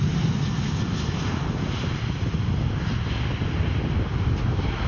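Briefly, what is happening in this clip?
Boeing 737-800's twin CFM56-7B turbofan engines at takeoff thrust during the takeoff roll: a loud, steady jet noise as the airliner accelerates down the runway and lifts off.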